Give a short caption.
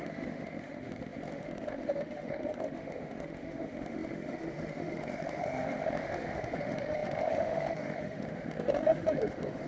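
Honda CBR1000RR's inline-four motorcycle engine running steadily at low speed, heard from a helmet-mounted camera along with wind and road noise.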